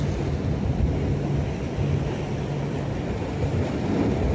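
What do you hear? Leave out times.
Sea waves washing against a rocky shore, with wind buffeting the microphone and a steady low hum underneath.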